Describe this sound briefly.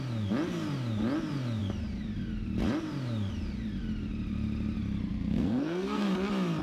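Triumph Tiger 800's three-cylinder engine running through a Yoshimura end can with its dB killer removed, the throttle blipped over and over in quick rises and falls of revs.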